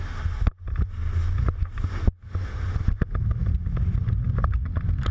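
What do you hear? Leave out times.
Jet ski running at speed over choppy water. The engine and the hull's water noise are mixed with heavy wind rumble on the microphone.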